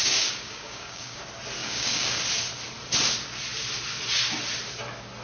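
Sequined fabric swishing and rustling as it is lifted and folded in half, with a sharp slap about three seconds in.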